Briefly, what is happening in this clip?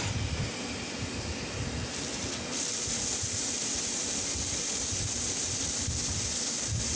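Glassworking bench torch burning with a steady hiss and low rumble as borosilicate glass is heated in the flame.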